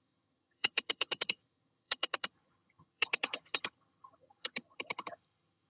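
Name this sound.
clicking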